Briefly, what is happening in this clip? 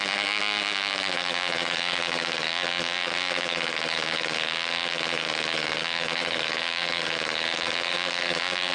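Jaskolka Mk II 2.5 cc two-stroke model diesel engine running with its propeller on a test stand.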